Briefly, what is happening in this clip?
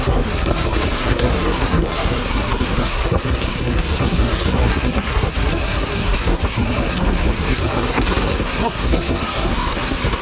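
Wind buffeting the microphone over the steady rumble of a mountain bike's knobby tyres rolling down a dirt and leaf-strewn trail, with a few sharp clicks and rattles.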